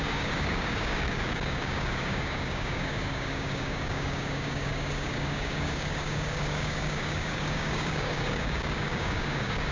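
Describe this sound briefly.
Heavy wind rush on an uncovered action-camera microphone at riding speed.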